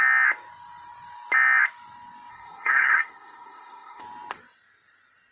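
Emergency Alert System end-of-message tones: three short, identical buzzing data bursts about a second and a half apart, marking the end of the alert, played through a laptop's speakers. A faint steady tone runs underneath and cuts off with a click near the end.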